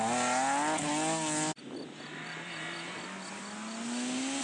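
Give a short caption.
Race car engines at full throttle. First a BMW E30 accelerates away with its pitch climbing.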